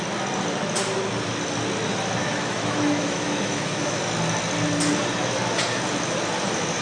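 Antique Farmall tractor engine working steadily under load as it pulls a weight-transfer sled, a continuous drone with three short sharp clicks about 1, 5 and 6 seconds in.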